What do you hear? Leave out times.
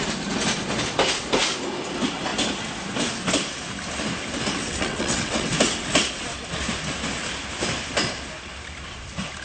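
Ex-DB class 624 diesel multiple unit passing close by at low speed: engine running, with wheels clicking rapidly over rail joints and points.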